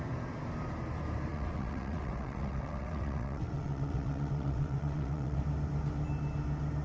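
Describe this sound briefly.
Heavy diesel engines of a Caterpillar mining haul truck and wheel loader running steadily, the engine note shifting a couple of times.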